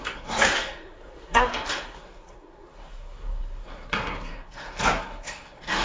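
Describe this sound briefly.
Sheet-metal panels of a gas range being handled and screwed back on.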